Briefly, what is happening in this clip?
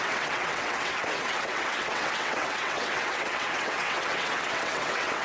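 Audience applauding steadily.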